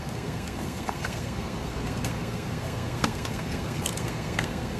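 Scattered light clicks and rustles of hands handling wiring, connectors and plastic parts behind a motorcycle's front fairing, about seven small ticks spread irregularly over a low steady background hum.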